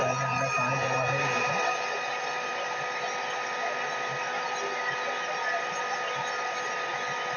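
Hand-held hair dryer running continuously, a steady rush of air with a constant whine, blowing hot air onto iced-up refrigerator evaporator coils to melt the ice.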